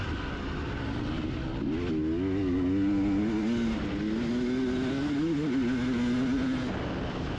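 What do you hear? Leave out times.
Two-stroke dirt bike engine heard on board while racing, its pitch climbing and dropping over and over as the rider works the throttle and shifts through the gears.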